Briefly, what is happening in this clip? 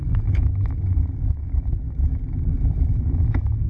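Wind rumbling over a handlebar-mounted action camera's microphone as a bicycle rides along, with scattered clicks and knocks from the mount over bumps. It starts quieter.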